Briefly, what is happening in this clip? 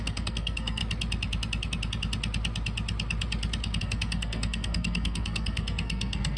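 Garden tractor's small engine running under load as it drags a weight-transfer sled, with a rapid, even pulse.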